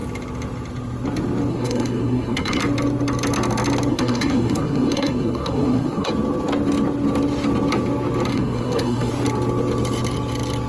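SWF MAS-12 embroidery machine running: a steady low hum with a motor tone that starts and stops several times, and scattered mechanical clicks, one sharp click about five and a half seconds in.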